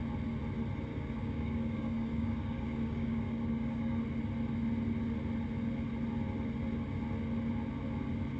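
Twin Pratt & Whitney PT6A turboprop engines and propellers of a Beechcraft King Air C90GTx running steadily, heard inside the cockpit as an even drone with a steady hum.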